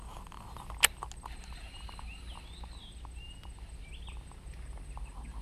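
A few short bird chirps in the middle, over a steady low wind rumble. A single sharp click comes about half a second in, with faint scattered ticks throughout.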